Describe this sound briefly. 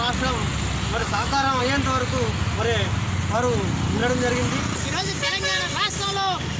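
A man speaking continuously over a steady low rumble.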